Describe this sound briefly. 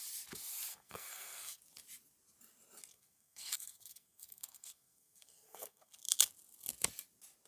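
Paper handling on a notebook page: stickers and paper cutouts peeled, placed and pressed down, heard as scattered short rustles, crinkles and peeling sounds, with light clicks from metal tweezers.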